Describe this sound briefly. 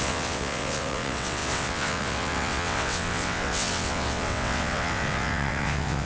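Road traffic with a motor vehicle's engine running close by.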